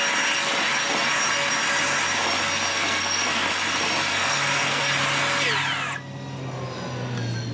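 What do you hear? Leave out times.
Kaltmann Titanium 40V brushless cordless leaf vacuum-blower running in vacuum mode, a steady whine over a rush of air as it sucks up dry leaves from grass.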